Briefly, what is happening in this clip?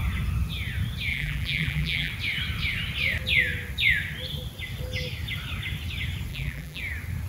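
Outdoor ambience: runs of rapid, high, repeated chirps.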